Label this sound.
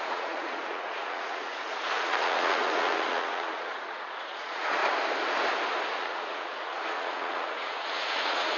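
lake waves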